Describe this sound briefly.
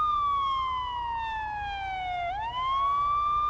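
A siren wailing in a slow cycle: a quick rise in pitch, a held high note.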